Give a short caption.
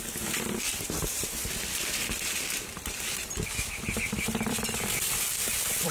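Leaves and stems rustling and crackling as a person pushes through dense undergrowth, with a few short dog-like animal calls.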